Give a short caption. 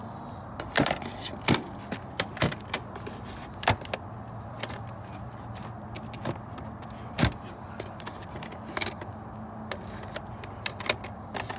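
Scattered sharp clicks, knocks and rattles of a plastic air-filter housing and its filter element being handled and worked loose.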